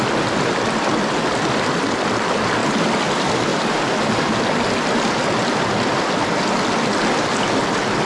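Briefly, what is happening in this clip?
Rushing water of a small rocky stream spilling over a low ledge and through riffles, a steady even wash.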